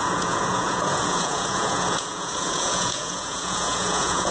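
Chopped onion and bell pepper sizzling as they fry in a hot clay pot, stirred with a wooden spoon, with a few sharp clicks of the spoon against the pot.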